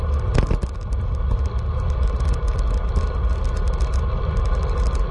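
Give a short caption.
Steady, loud wind rush buffeting a handlebar-mounted action camera's microphone as a road bike rides along at speed, with the low rumble of moving air and road noise.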